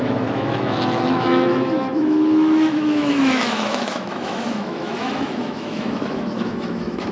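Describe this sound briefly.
Historic racing cars at full throttle on a long straight, several engines one after another, their pitch climbing through the gears and dropping as each car goes past.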